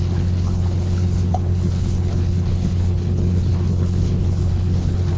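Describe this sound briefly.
Steady low hum, unchanging throughout, with a few faint scattered ticks above it.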